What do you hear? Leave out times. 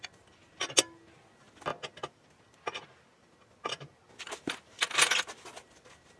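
A run of sharp metal clinks and clanks from a four-way lug wrench working the wheel lug nuts and a hydraulic floor jack being set and pumped under the front of the car, with a few short bursts of scraping.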